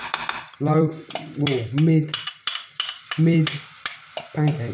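Kitchen utensils clinking against a batter jug and frying pan while pancake batter is portioned into the pan, with a quick run of clicks in the first second and a few more scattered after.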